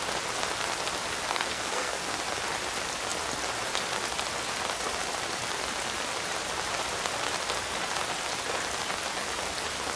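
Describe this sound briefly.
Steady rain falling.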